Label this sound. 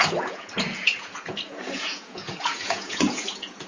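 bathtub splashing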